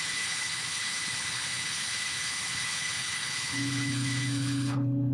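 A long, steady breath blown into a handheld breathalyzer: a hiss with a faint high tone through it that cuts off suddenly near the end. A low steady hum comes in about three and a half seconds in.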